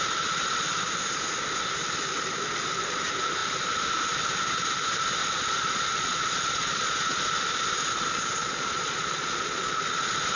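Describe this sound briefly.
Vertical band saw running as small wooden blocks are fed through its blade. It makes a steady high whine over the rough noise of the cut.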